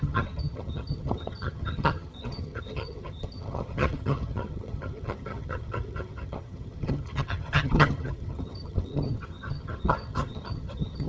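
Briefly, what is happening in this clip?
Mixed-breed dog panting hard while jumping and playing with a ball, with scattered thuds and scuffs from its landings and the ball.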